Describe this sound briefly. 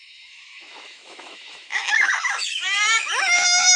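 Cockatoos calling.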